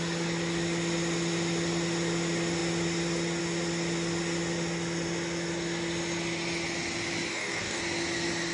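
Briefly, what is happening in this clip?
Rolls-Royce Gem turboshaft engine running steadily on a test stand.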